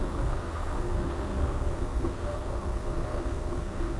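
Engine of a 4x4 crawling along a rough, muddy off-road track, heard from inside the cab as a loud, steady low rumble.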